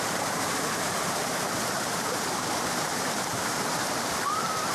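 Steady rushing and splashing of water pouring from water-park slides and fountains.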